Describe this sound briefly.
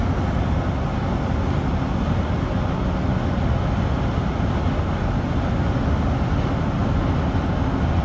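Steady road noise of a car travelling at highway speed, the low drone of tyres and engine with wind rush, heard from inside the car.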